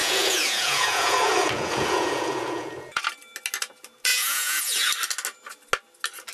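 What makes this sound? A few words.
miter saw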